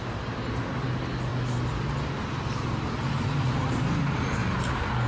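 Road traffic on a busy city street: a steady low engine hum over the wash of passing vehicles.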